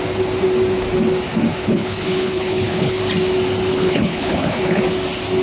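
A steady machine hum with one steady tone that cuts off near the end, with faint voices in the background.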